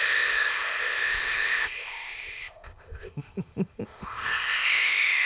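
Barn owl owlets giving their long, raspy defensive hiss while being handled for banding. Two drawn-out hisses, with a short pause holding a few soft knocks between them.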